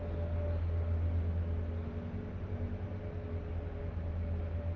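Steady low machine hum with a couple of faint whining tones over it, the mechanical background of an empty ice arena.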